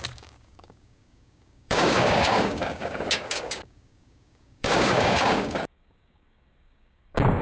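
A Taurus 605 Poly Protector .357 Magnum revolver is fired three times, about two and a half seconds apart, with each shot followed by a second or two of loud noise. The third shot bursts an aerosol can of spray snow. Faint footsteps on gravel come before the first shot.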